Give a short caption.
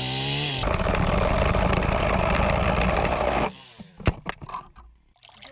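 Stihl chainsaw running at high revs.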